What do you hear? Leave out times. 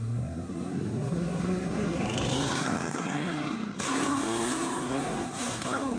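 Car engines accelerating hard as cars pull away, the engine pitch rising and dropping back at each upshift.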